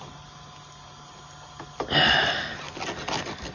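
Brief whirring buzz from the Losi LMT RC truck's steering servo about two seconds in, as the front wheel is turned by hand; otherwise quiet, with a faint steady hum.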